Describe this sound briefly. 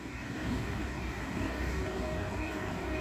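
Caltrain F40PH diesel locomotive sounding its multi-chime air horn as it approaches.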